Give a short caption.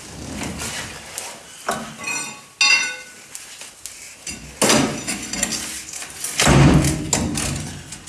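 Irregular metal clanks and knocks from hand work on a Chevy C10's front suspension and brake hub, during removal of the front coil spring.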